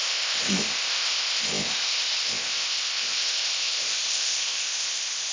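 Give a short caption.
Somerset & Dorset Joint Railway 7F 2-8-0 steam locomotive No. 53809 getting its train under way. Steam blows from its open cylinder drain cocks in a loud, steady hiss.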